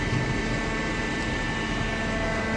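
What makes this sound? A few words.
hydraulic baler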